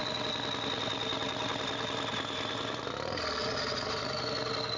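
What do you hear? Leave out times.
Turbocharged Harley-Davidson V-twin idling with the Garrett turbocharger's high whine climbing slowly as it spins up.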